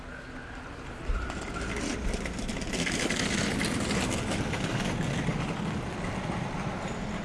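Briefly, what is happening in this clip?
Traffic passing on a wet street.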